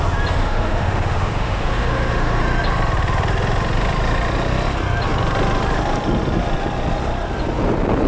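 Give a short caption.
Motorcycle engine and road and wind noise heard from on the moving bike in highway traffic, steady throughout, with brief vehicle horn toots.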